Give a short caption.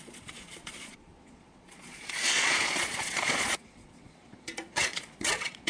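Dry granules poured into a plastic tub.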